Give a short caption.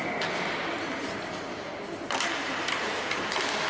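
Ice hockey rink sounds.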